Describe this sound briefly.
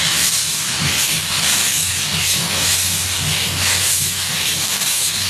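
Steam locomotive standing with a low steady rumble.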